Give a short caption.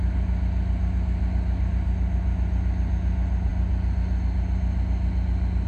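EMD F40PH diesel-electric locomotive idling steadily while standing with its train, a deep engine hum.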